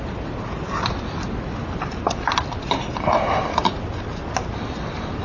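Scattered small sharp clicks and brief plastic rustles as engine wiring-harness connectors and clips are handled and pushed into place, against a quiet background.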